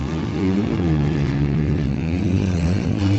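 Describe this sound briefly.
Several 250-class motocross dirt bikes racing together, their engines revving up and down over one another.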